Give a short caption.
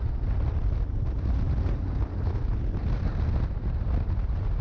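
Wind buffeting the microphone of a motorcycle-mounted camera at road speed, a heavy steady rumble, with the motorcycle's engine running underneath as a faint steady hum.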